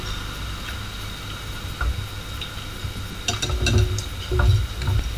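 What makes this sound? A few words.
tableware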